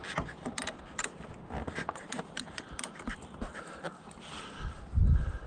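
Small metallic clicks and taps from fitting the nut onto the pivot pin of a motorcycle's front brake lever, about a dozen sharp ticks scattered irregularly. A brief low rumble about four and a half seconds in is the loudest moment.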